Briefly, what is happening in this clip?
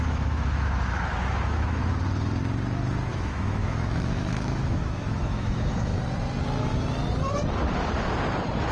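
A group of motorcycles sitting in traffic with a low, steady rumble.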